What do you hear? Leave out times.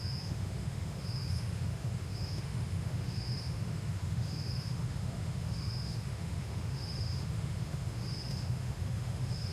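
Steady low rumble of outdoor background noise.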